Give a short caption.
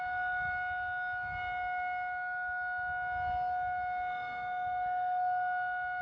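Federal Signal 2001-SRNB outdoor warning siren sounding its steady alert tone for a monthly test. It holds one unchanging pitch with a strong overtone an octave above.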